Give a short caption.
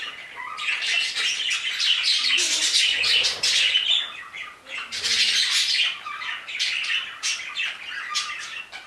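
A flock of budgerigars chattering.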